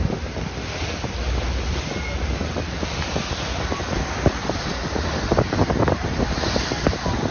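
Wind buffeting the microphone on a boat at sea, over the rush of waves and water along the hull, with irregular crackles and a low rumble.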